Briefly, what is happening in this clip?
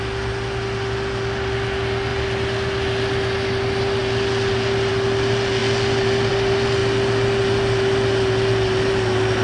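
New Holland tractors pulling Bergmann manure spreaders as they spread, engine running under load with a steady whine over it. The sound grows gradually louder.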